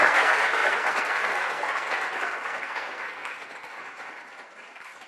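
Audience applauding, loud at first and fading away over several seconds.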